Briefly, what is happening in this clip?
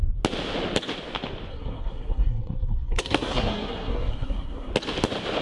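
Argento Carolus consumer firework battery (cake) firing its last shells.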